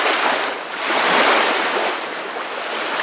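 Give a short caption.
Small waves breaking on a sandy shore and washing up the beach.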